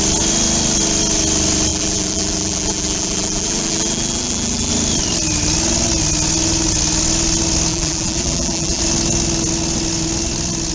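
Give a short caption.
Homemade chopper motorcycle's engine idling steadily.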